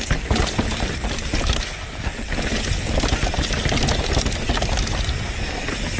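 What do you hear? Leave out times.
Mountain bike riding down a dirt trail: a continuous rattle and clatter of tyres, chain and frame over the ground, over a low rumble of wind on the microphone.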